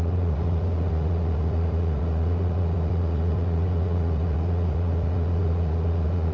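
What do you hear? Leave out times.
Kubota SVL95-2s compact track loader's diesel engine running steadily at a constant speed, a low even drone heard from inside the cab.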